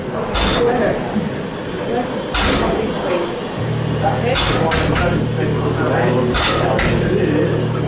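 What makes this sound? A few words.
gym equipment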